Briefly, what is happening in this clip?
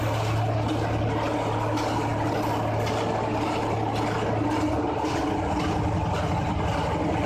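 Diesel locomotive running, heard from inside its cab with a steady engine drone and track noise.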